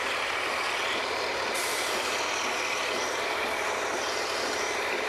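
Heavy machinery of a working oil-drilling rig running steadily, a loud even mechanical noise. A hiss of air joins about one and a half seconds in and slowly fades.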